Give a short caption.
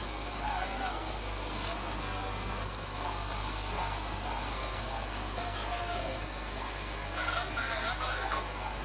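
Steady low rumble of an idling vehicle engine, with people's voices faintly underneath.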